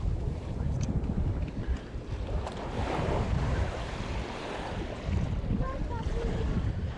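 Wind buffeting the microphone in a steady low rumble, over small waves washing onto a sandy beach, with one wash swelling about halfway through.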